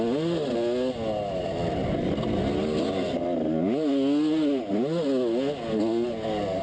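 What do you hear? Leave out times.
Pre-1990 Honda CR250 two-stroke single-cylinder motocross engine, heard from on the bike as it is ridden.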